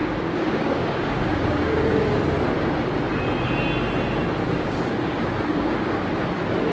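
Steady low background rumble and hum, with a short faint high tone about three seconds in.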